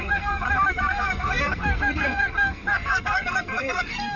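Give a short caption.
Snow geese calling.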